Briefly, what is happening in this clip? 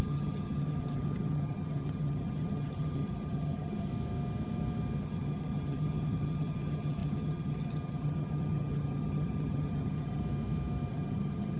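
Jet airliner cabin noise on approach: a loud, steady rush of engine and air noise, with a few steady whining tones above it.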